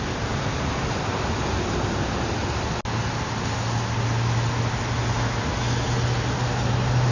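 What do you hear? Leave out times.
Steady hiss of freeway traffic on rain-soaked lanes: tyres spraying water, with rain falling.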